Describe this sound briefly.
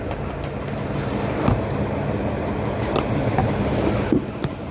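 Handling noise on a phone's microphone.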